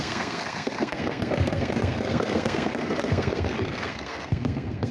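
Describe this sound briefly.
Fireworks display.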